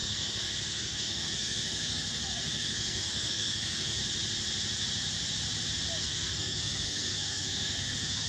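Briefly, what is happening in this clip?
Steady high-pitched chorus of insects droning without a break.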